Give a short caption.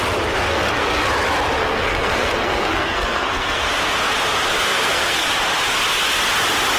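F/A-18 Hornet's twin F404 jet engines in full afterburner on the take-off roll: a very loud, steady jet roar.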